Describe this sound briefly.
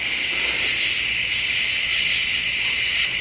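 Steady, high-pitched chorus of night insects, with no pauses.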